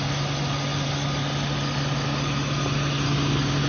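A faint, steady low hum over a hiss of background noise.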